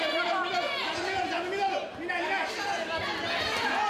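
Several men shouting over one another in a large hall, the raised voices of ringside cornermen and spectators calling out during a kickboxing exchange.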